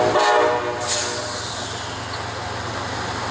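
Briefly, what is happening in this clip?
Amtrak diesel locomotive of the Southwest Chief running with a steady engine drone.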